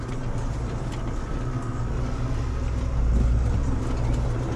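Deutz-Fahr tractor engine running steadily under load while pulling a field implement, heard from inside the cab as a low, even drone.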